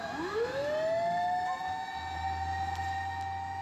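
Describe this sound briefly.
Fire truck siren wailing.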